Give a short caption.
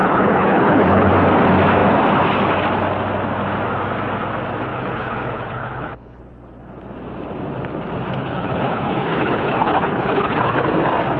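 Surf breaking on a beach.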